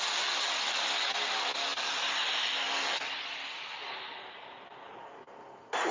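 A loud, steady rushing noise with a faint hum in it, played back through a phone's speaker. It fades away over the last three seconds, the high end going first.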